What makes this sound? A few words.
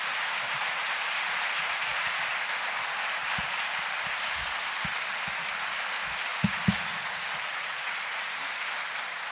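applause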